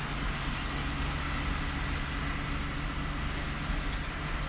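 Bus engine running steadily while the bus is under way, with road noise and a few faint ticks, heard from inside the cabin.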